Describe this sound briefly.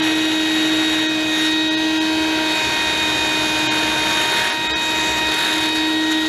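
Wet/dry shop vacuum running steadily as it sucks water from under a flooded water heater.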